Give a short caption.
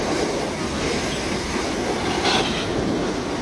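Class 455 electric multiple unit running non-stop through the station.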